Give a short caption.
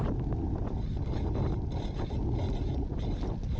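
Steady wind rumble on the microphone of a camera riding on a moving bicycle, with the tyres running over a wet dirt road and frequent short clicks and rattles from the bike.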